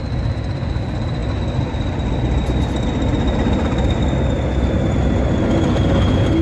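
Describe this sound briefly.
A pair of Class 20 diesel locomotives, each with an English Electric eight-cylinder engine, running past together.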